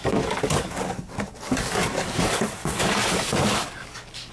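Cardboard packaging inserts rustling, scraping and knocking as they are lifted out of a shipping box and set down, in irregular bursts, the loudest about three and a half seconds in.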